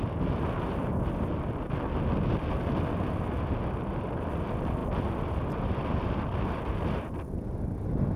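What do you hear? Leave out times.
Wind buffeting the microphone on a boat at sea: a steady low rumble that rises and falls a little in gusts.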